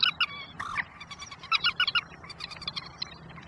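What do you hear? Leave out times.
Recorded bird-trapping lure of 'quốc biển' bird calls played back: short calls repeated in quick runs of three or four notes, again and again.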